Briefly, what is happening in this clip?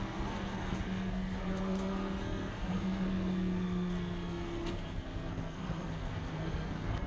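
Race car engine heard from inside the cockpit at racing speed, its pitch rising and falling with the throttle.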